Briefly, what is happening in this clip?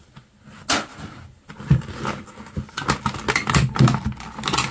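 Plastic film and a foil packet of toy packaging crinkled and torn open by hand.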